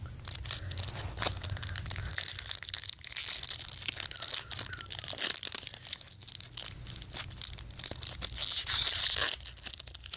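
Foil wrapper of a baseball card pack crinkling and tearing as it is opened by hand, a dense run of crackles and clicks that grows louder midway and again near the end.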